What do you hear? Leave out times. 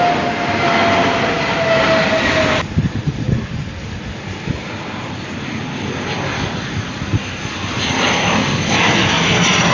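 Fighter jet engines roaring overhead as the jets fly past.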